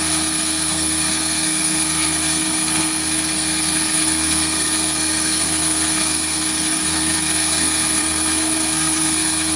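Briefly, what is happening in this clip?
Chinese mini lathe driven by a three-phase motor on a VFD, running while turning hard steel, with a steady high whine over the motor's hum.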